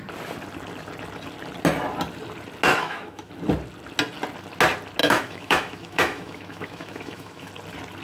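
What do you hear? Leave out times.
A metal ladle stirs and scrapes chicken keema in a stainless-steel pot.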